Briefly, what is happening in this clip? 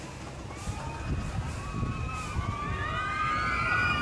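Steel roller coaster train running past on its track with a low rumble while many riders scream together, the screams gliding up and down in pitch.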